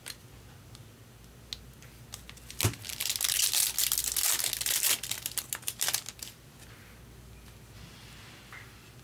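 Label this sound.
card pack wrapper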